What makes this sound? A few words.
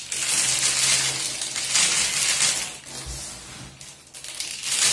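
matchsticks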